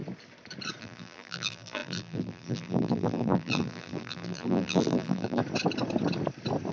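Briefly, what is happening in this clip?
Mountain bike rolling fast down a dirt forest trail: tyres rumbling over leaf litter, the bike rattling with sharp clicks, and wind buffeting the microphone.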